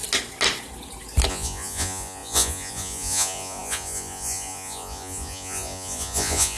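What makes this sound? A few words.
slime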